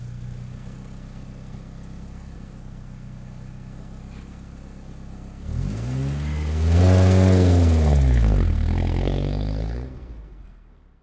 Auto motor arrancar/car start engine
Arranque de un auto Neón customizado
drive, motor, car, auto, engine, vehicle, start, automobile, arrancar